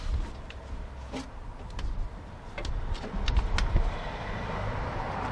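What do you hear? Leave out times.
Plastic moisture-barrier sheet on a car door crackling and rustling as it is cut around its clips with a knife and peeled back, with sharp clicks.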